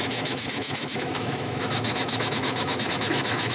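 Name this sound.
marker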